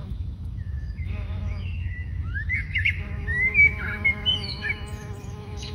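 Bumblebee buzzing in flight around bugle flowers: a short buzz at the start and another about half a second in, then a steady buzz from about two and a half seconds in until near the end. A bird sings in the background with bright chirps between about one and a half and four and a half seconds in, the loudest sounds here.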